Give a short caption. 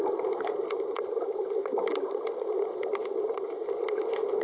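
Underwater ambience heard through a submerged camera: a steady muffled water rush with scattered crackling clicks throughout.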